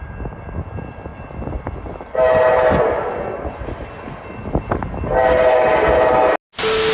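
Train horn blowing two blasts, the second one longer. Each end is framed by a short burst of TV-static glitch noise with a steady beep, at the start and again about six and a half seconds in.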